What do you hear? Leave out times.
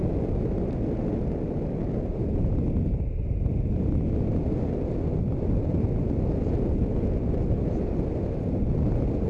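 Wind buffeting an action camera's microphone.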